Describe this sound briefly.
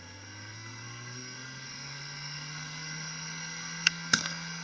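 Maxtor Atlas 10K V 10,000 rpm SAS hard drive spinning up.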